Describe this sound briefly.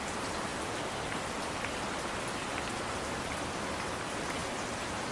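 Steady rain falling: an even hiss dotted with faint ticks of single drops.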